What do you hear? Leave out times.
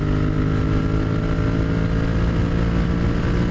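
Yamaha XSR700's parallel-twin engine running hard at speed, its note climbing slowly and steadily.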